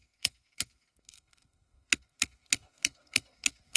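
Hammer blows on a steel chisel wedged into a crack in the quarry rock, sharp metal-on-metal strikes about three a second: three blows, a pause of about a second, then a steady run of seven more. The chisel is being driven in to split the rock and free zeolite crystal specimens.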